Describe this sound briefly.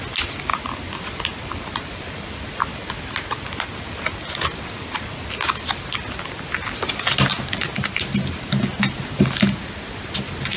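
Sheet of origami paper being folded and creased by hand: faint, irregular crinkles, clicks and taps, a few of them sharper, with soft rubbing as fingers press the folds against the tabletop.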